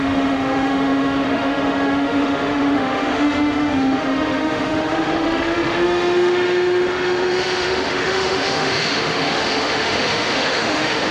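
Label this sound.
jet engine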